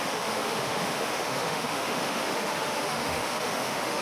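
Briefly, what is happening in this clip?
Shallow, rocky stream rushing over stones in small rapids: a steady, unbroken rush of water.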